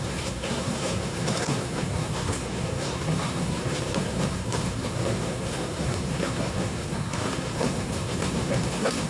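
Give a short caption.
White-bellied hedgehog rooting through wood-shavings bedding with its nose: faint, scattered rustles and small clicks.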